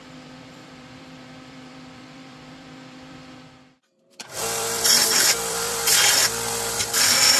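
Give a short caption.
A low steady hum.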